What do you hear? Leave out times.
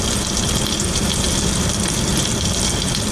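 Steady sizzling and bubbling of stovetop cooking: a pot of sweet potato chunks at a rolling boil, with chicken frying in butter in a skillet.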